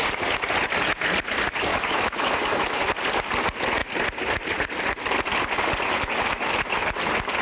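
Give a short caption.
A large audience applauding.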